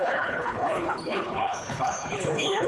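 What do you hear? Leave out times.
Basketball bouncing on a hardwood gym floor, with short sneaker squeaks and players' and onlookers' voices echoing in a large hall.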